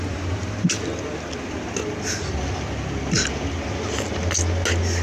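A few short clicking mouth sounds and lip smacks, about half a second in and twice near the end, with a brief throaty sound falling in pitch midway. They come from a man with bitter printer ink in his mouth after sucking a clogged ink cartridge clear.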